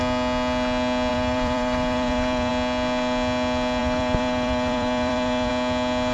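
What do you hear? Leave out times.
A steady hum made of several held tones, unchanging in pitch and level.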